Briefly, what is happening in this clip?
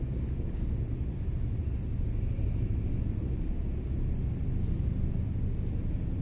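Steady low outdoor rumble.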